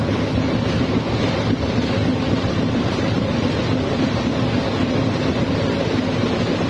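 Ati-atihan drum and percussion band playing loudly and without a break, heard as a dense, steady din.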